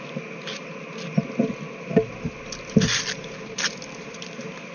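Footsteps and irregular light knocks of someone walking on a concrete path, with a couple of short scuffs about three seconds in, over a steady faint outdoor background.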